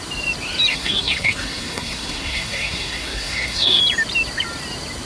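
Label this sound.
bird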